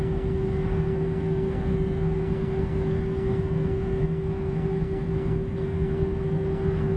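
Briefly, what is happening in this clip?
Airbus A319 cabin sound while taxiing, heard over the wing: the engines at low taxi power give a steady hum with one constant tone over an even low rumble.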